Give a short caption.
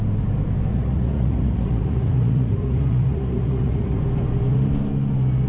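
Kubota 7060 tractor's diesel engine running steadily under load while driving a rear-mounted snowblower, its pitch dropping and rising several times.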